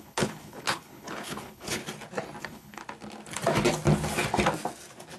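A plastic clamshell blister pack with cardboard backing being handled: scattered crinkles and clicks of stiff plastic, with a louder knock about four seconds in as the package goes down flat on the table.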